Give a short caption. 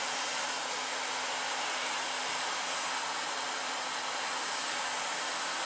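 A hot-air heat gun starts after a few clicks.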